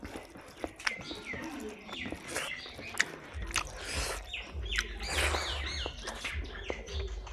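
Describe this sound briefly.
Close-up eating sounds: wet chewing, lip smacks and mouth clicks as pork fry and rice are eaten by hand.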